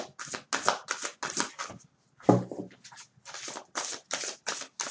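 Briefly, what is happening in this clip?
A large tarot deck being shuffled by hand.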